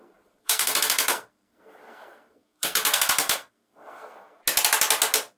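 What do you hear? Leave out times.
Small metal magnetic balls clacking against each other as sheets of them are handled and snapped together. First come about six short rattling bursts of rapid clicks.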